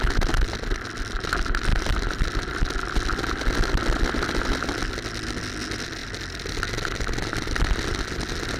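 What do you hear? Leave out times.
Go-kart's small petrol engine running hard, heard from a camera mounted on the kart, with a heavy rumble from the kart's vibration. The sound eases off briefly a few times and swells again as the kart slows for corners and accelerates out.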